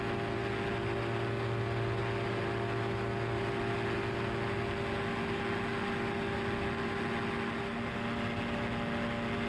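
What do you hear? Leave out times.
Quicksilver ultralight's engine and propeller running steadily in flight, with wind rushing over the open airframe.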